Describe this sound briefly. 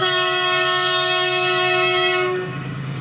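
WDG4G diesel locomotive approaching at speed with a goods train: its engine drone grows steadily louder.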